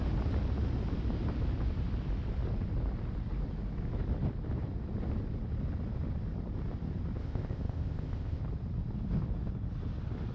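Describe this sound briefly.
Wind buffeting the microphone.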